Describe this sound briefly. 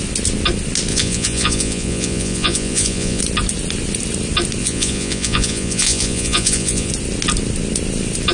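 A sheet of origami paper rustling and crackling as fingers handle and crease it, a stream of irregular small crackles over a steady low background noise.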